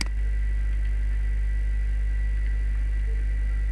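A single computer mouse click about a quarter second in, over a steady low electrical hum and a thin, steady high whine.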